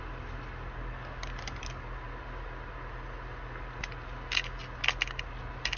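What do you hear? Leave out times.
Light clicks and rattles as dried spices and red pepper flakes are shaken into a plastic food processor bowl, in two short bursts, over a faint steady hum.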